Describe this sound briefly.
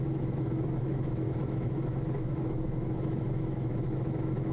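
Robinson R44 helicopter in steady forward flight: the main rotor and six-cylinder Lycoming piston engine make a loud, unchanging drone with a low hum and a steady higher tone above it.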